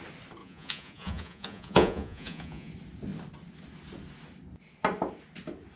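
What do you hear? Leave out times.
Metal clinks and knocks of a steel mounting bracket, bolts and washers being handled and fitted against a Kubota BX tractor's steel floor pan.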